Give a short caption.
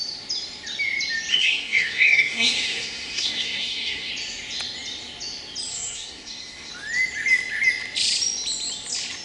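Woodland songbirds singing.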